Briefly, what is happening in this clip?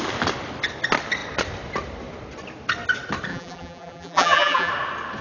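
Badminton doubles rally: a string of sharp racket hits on the shuttlecock and knocks and squeaks of shoes on the court.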